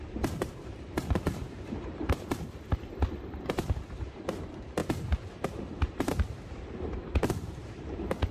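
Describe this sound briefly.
Fireworks display.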